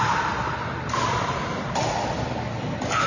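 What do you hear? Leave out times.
Pickleball paddles striking a hard plastic pickleball, a series of sharp pops at irregular intervals through a rally, each ringing briefly in a large reverberant sports hall.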